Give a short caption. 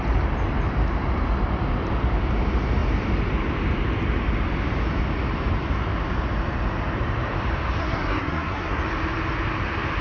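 Jet airliner engines rumbling as the aircraft passes.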